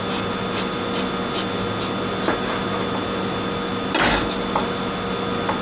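A kitchen knife on a plastic cutting board: a few light taps while lemon ends are cut, then one louder sharp knock about four seconds in, over a faint steady hum.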